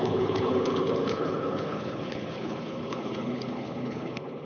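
Model Class 68 locomotive's DCC sound decoder playing diesel engine sound through a large EM2 speaker. The sound fades as the train moves away, with irregular light clicks from the coach wheels on the track.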